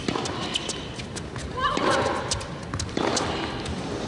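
Tennis ball struck back and forth in a baseline rally, a racket hit about every 1.3 s. One hit about 2 s in comes with a player's short rising-and-falling grunt.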